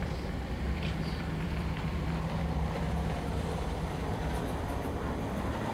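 Steady low engine rumble with a hum that fades in and out.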